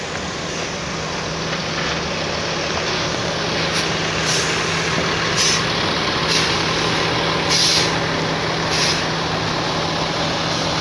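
Intercity coach's diesel engine running steadily as it crawls up a rough dirt climb, with repeated short air-brake hisses from about four seconds in.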